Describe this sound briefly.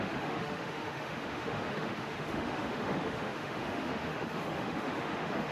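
Steady rushing and splashing of water as a sunken pickup truck is hoisted out of the water by a tow truck's crane.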